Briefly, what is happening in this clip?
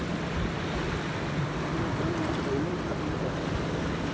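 Steady rush of sea waves, with wind on the microphone.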